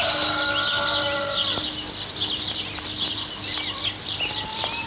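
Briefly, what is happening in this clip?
Farmyard fowl calling in a dense chattering chorus.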